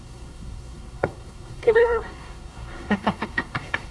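A short high-pitched vocal sound about halfway through, then a quick chuckle of several rapid short pulses near the end; a single faint click comes just before the vocal sound.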